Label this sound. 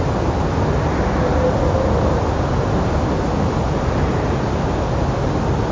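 ambient noise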